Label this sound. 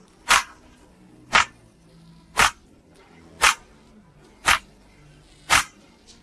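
clicks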